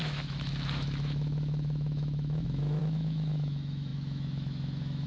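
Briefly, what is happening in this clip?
Car exhaust running close up with a steady low drone.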